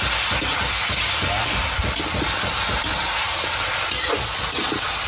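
Chicken pieces sizzling in hot oil in a steel wok, with a metal spatula clicking and scraping against the pan at irregular moments as they are stirred.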